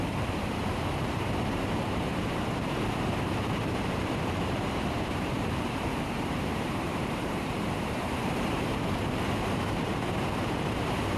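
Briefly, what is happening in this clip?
Steady rushing of airflow over a camera mounted on the wing of a flexwing microlight trike in flight.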